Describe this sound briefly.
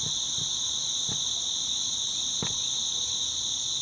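Steady chorus of woodland insects, shrilling in two high, unbroken bands.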